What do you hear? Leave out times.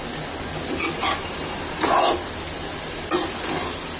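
Spatula stirring a simmering curry of greens, potato and chickpeas in a metal pan.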